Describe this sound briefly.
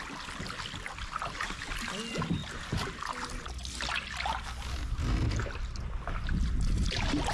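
Canoe paddle strokes pulling through calm river water, with water trickling and dripping off the blade and lapping along the hull.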